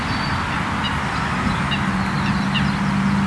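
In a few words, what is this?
birds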